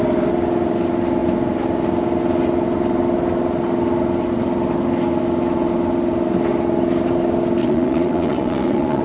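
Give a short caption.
A boat's engine running steadily at an even speed: a constant drone with several steady pitched tones that stay level throughout.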